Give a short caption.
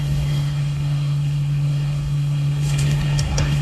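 Steel spoon clinking and scraping against a glass dish and plastic blender jar as semi-frozen milk is scooped out, with a few sharp clinks. A steady low hum runs underneath.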